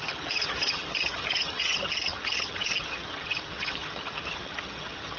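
Barn owl giving a quick run of about nine short, high chirping calls, about three a second, that stop about three seconds in.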